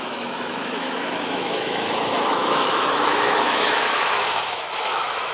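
A motor vehicle passing by: its engine and road noise swell to a peak about three to four seconds in, then fade.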